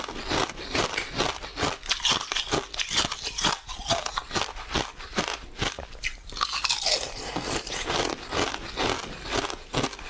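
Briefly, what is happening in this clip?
Close-miked crunching and chewing of crunchy sweets.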